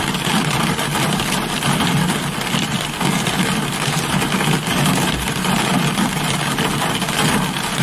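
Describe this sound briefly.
Rain falling on a car, a steady dense patter of drops with a few louder single hits.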